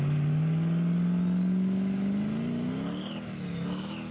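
Duramax diesel race truck doing a burnout with its rear tyres spinning: the engine revs climb steadily for about three seconds, then dip and rise again. A high turbo whistle rises and falls with the revs.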